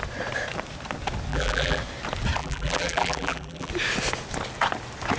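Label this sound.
footsteps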